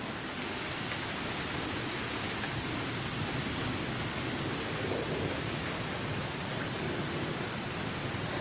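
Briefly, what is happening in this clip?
Heavy rain falling steadily.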